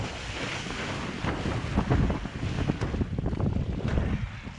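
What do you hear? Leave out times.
Wind buffeting the microphone of a windsurfer's rig-mounted camera, with water rushing and splashing under the board as it sails fast across choppy water. The noise rises and falls unevenly.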